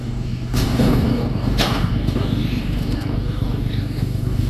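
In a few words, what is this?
boat engine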